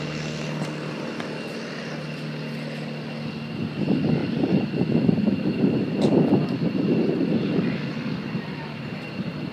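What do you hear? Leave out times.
Aircraft engine noise from a small airplane on the runway, a steady hum under a high whine.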